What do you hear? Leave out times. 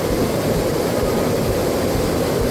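Mountain stream running over rocks.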